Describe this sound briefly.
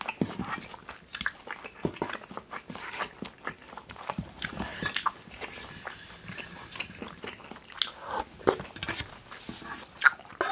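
A wooden spoon scrapes and clinks against the inside of a thin metal pot, scooping up the last rice and kimchi stew, with close-miked chewing between the scoops.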